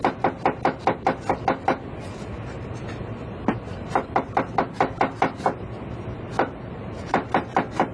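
Kitchen knife shredding cabbage on a cutting board: three quick runs of chopping strokes, about five a second, with short pauses and a single stroke between them.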